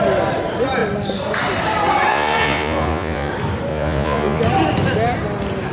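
A basketball bouncing on a hardwood gym floor during a game, with spectators talking.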